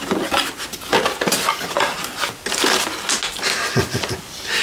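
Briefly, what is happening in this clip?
A cardboard box being opened by hand: flaps pulled open and the paper and packing inside handled, making a run of irregular scrapes, taps and rustles.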